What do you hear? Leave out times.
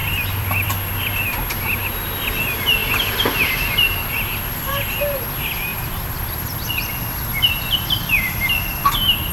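Backyard birds chirping.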